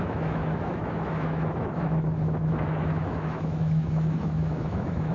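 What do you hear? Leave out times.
Strong wind buffeting the microphone and water rushing past a small sailboat under sail.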